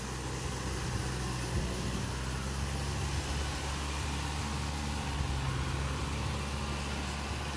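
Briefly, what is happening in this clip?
Yanmar YM351A tractor's diesel engine running steadily under load as it drags a rotary tiller through a flooded paddy field.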